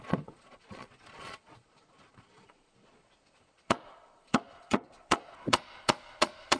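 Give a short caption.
Claw hammer striking the rough-sawn wooden boards of a slipform box: a quick cluster of knocks and clatter.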